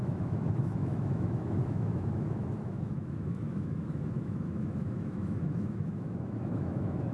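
Steady, deep cabin noise of a Boeing 777-300 airliner in cruise flight: the constant sound of the engines and air rushing past the fuselage, heard from a seat in the economy cabin.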